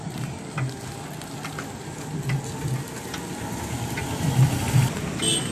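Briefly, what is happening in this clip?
Street ambience heard from a moving bicycle: a steady rush of wind on the microphone over road traffic noise.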